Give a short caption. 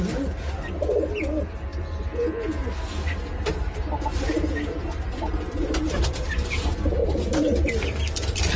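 Kanta fancy pigeons cooing over and over, the low coos coming in close runs, with occasional sharp clicks among them.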